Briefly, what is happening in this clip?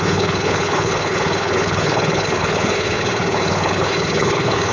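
Boat engine running steadily at an unchanging speed.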